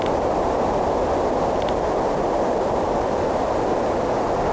Hures-la-Parade, France - Firs
Into the wind, the firs trunks are cracking up.